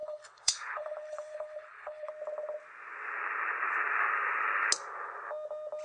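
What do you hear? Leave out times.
Morse code received on a 40-meter ham transceiver, a keyed tone of about 600 Hz in dits and dahs, passed through a switched-capacitor CW audio filter.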